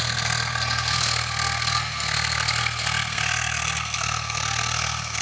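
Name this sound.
tractor engine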